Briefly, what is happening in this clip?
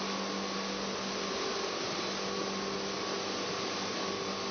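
Pumps and machinery of a water-filtration life-support plant running: a loud, steady hum with a few held tones over a constant hiss.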